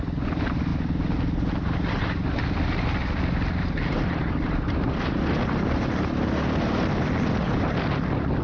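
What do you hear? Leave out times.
Dirt bike engine running under way on a dirt trail, its pitch climbing and falling a few times as the throttle is opened and closed.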